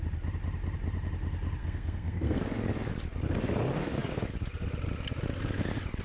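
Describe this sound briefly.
Honda Africa Twin DCT's parallel-twin engine running.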